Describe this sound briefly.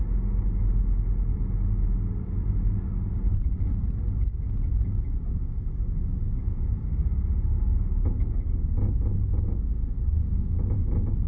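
A car's engine running at low speed as the car rolls through an underground car park, a steady deep engine note.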